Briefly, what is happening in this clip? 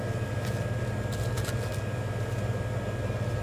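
Steady low hum of a store's background machinery.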